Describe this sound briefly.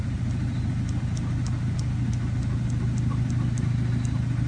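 A steady low mechanical hum, with a few faint light ticks over it.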